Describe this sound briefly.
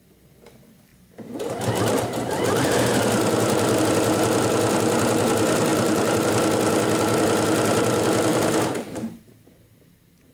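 Computerized sewing machine stitching a seam.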